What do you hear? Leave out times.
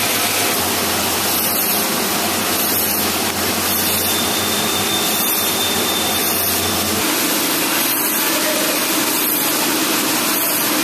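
CNC lathe running, its spindle spinning a steel bar held between chuck and tailstock centre, a steady whirring machine noise.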